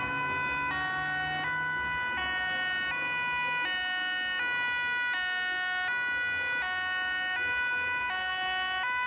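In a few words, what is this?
siren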